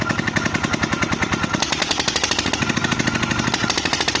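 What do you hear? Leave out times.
A 25-horsepower Petter diesel engine, just rebuilt with a new head, running steadily with a rapid, even knocking beat. It is pumping water.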